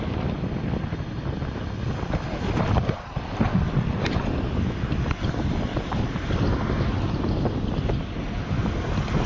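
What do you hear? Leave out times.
Wind buffeting an action camera's microphone while riding a BMX bike along a paved street: a steady, low rushing noise with no pauses.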